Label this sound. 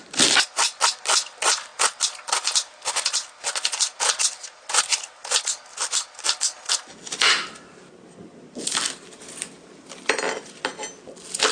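knife chopping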